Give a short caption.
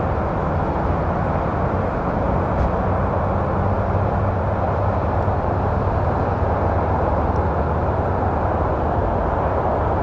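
Steady mechanical drone: a low engine-like hum under an even rushing noise, with no change in level.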